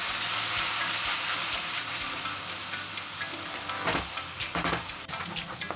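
Masala paste sizzling in a hot frying pan as freshly added water meets it, while a spatula stirs it. The sizzle fades a little, and a couple of louder scrapes of the spatula come about three and a half and four and a half seconds in.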